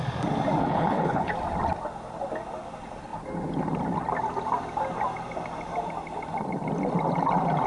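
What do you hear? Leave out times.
Scuba diver's regulator breathing heard underwater.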